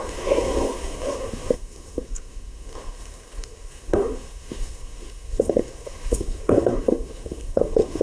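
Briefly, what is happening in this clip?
Hands working potting soil in around moss in a terrarium: uneven rustling and crunching, with a few sharp clicks.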